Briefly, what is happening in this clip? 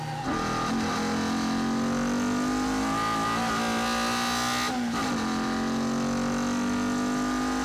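Renault Clio 172's 2.0-litre four-cylinder engine, heard from inside the cabin, driven hard on a race track. The revs climb steadily and drop sharply at several upshifts.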